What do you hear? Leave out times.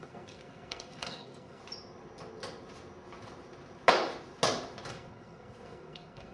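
A large umbrella swung hard and flicked open and shut in a martial-arts form, with footwork on a tile floor.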